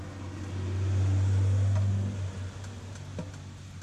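A road vehicle passing on a nearby highway: its low engine rumble swells to its loudest about one and a half seconds in, then fades away.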